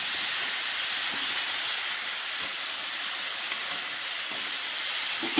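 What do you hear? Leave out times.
Potato sticks frying in hot oil in a metal kadai.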